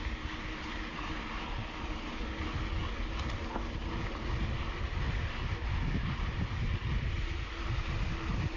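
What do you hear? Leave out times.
Wind buffeting a GoPro's microphone as a mountain bike rides along a dirt road, mixed with the tyres rolling on the dirt: a steady deep rush with no pauses.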